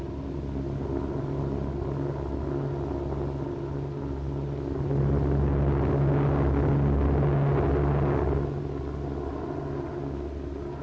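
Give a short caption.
Propeller aircraft's piston engines droning steadily.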